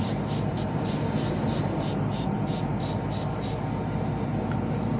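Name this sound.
spray bottle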